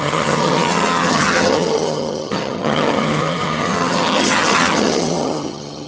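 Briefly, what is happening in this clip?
Montesa VR360 dirt bike's 414cc big-bore single-cylinder two-stroke engine revving and accelerating as it rides past. Its pitch climbs and drops with the throttle again and again, and the sound jumps abruptly a few times.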